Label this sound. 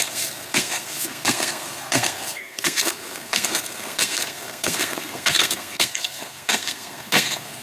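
digging tool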